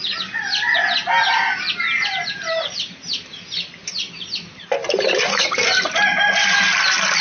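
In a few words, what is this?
water splashing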